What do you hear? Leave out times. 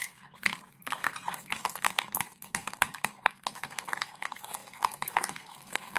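Small metal wire whisk beating ghee and ice cubes in a glass bowl: rapid, continuous clicking and scraping of metal against glass and ice.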